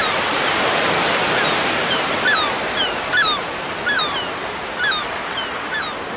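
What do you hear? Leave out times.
Beach sound.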